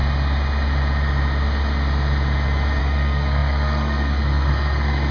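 A mobile crane's diesel engine running steadily, a constant low drone.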